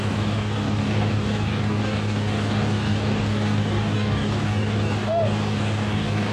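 Steady drone of a propeller-driven skydiving jump plane's engine, heard from inside the cabin: a constant low hum at one pitch under a rushing noise.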